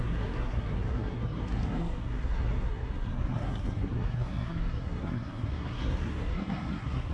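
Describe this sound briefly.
Riding on a Yamaha Aerox motor scooter through town traffic: steady wind rumble on the microphone over the scooter's engine and passing vehicles.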